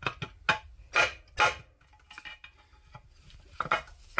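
A hammer striking the end of a flat-ground cut-off screwdriver used as a punch, tapping a needle roller bearing out of a Spicer 4360 transaxle housing. There are about half a dozen sharp taps, the hardest about a second and one and a half seconds in, then a pause of about two seconds and two more taps near the end.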